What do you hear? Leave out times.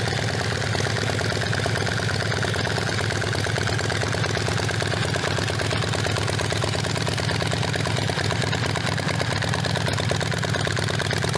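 Air-cooled V-twin engine of a 2004 Redneck Rocket Low Life custom chopper idling steadily through its exhaust.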